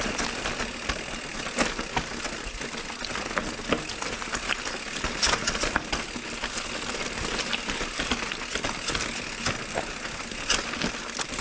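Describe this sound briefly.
Mountain bike being ridden over rough trail: a continuous noise of tyres and bike with frequent knocks from the wheels hitting rocks and bumps.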